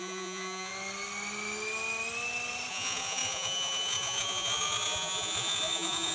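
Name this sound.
ducted fan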